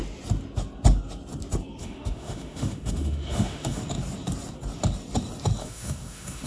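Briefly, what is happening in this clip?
Wire whisk scraping and knocking against a glass mixing bowl in quick, irregular strokes as butter is creamed with sugar.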